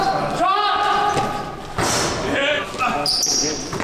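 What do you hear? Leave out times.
Basketball game in a gymnasium: a ball bouncing on the hardwood court among players' voices calling out, with the hall's echo.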